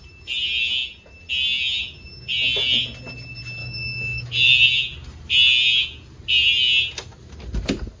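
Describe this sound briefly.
Home fire alarm system's horns sounding the temporal-three evacuation pattern.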